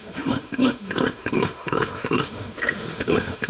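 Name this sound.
sow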